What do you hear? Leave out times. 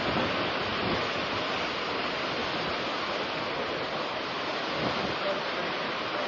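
Surf breaking and washing over a rocky shore, a steady rushing noise.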